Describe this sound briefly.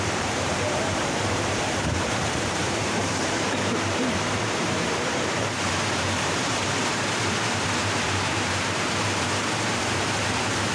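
Water pouring steadily over a small concrete weir into a shallow stream, a constant rushing.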